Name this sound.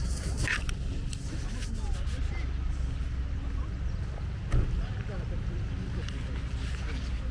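footsteps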